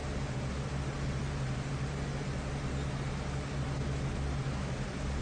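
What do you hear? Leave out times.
Steady hiss with an even low hum underneath: constant background room noise, with no other event.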